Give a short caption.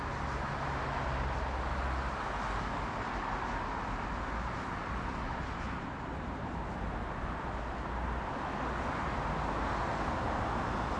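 Road traffic on a multi-lane city road: a steady rumble of cars passing, slowly growing louder.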